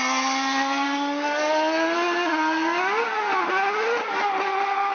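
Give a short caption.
2013 Ferrari Formula 1 car's 2.4-litre V8 running on track.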